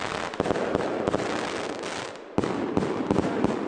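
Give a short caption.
Aerial fireworks bursting overhead into a dense, continuous crackle.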